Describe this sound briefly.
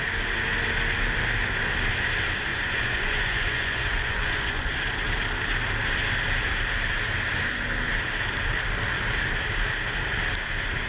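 Steady rush of wind on the microphone and tyre noise on a wet road from a motorcycle at road speed, with the engine's low hum underneath.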